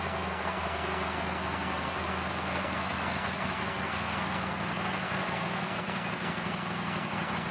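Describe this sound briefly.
Harley-Davidson XL883 Sportster's air-cooled V-twin engine running steadily.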